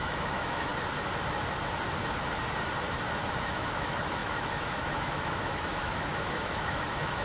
TV tower exhaust-air plant - the city, the country & me: exhaust-air plant
the city, the country & me: august 24, 2011
Berlin, Deutschland, 24 August 2011